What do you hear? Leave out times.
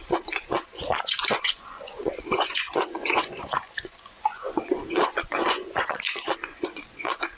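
Close-miked eating: a person biting and chewing food.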